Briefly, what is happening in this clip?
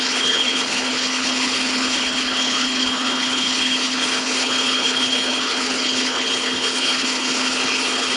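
Kärcher electric pressure washer running steadily, its motor humming under the hiss of the water jet as soap solution is sprayed from the lance.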